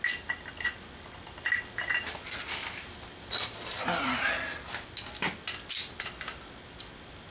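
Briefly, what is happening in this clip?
Scattered metallic clinks and taps of a wrench, sockets and steel bolts being handled while bolts are run into an aluminium engine bracket.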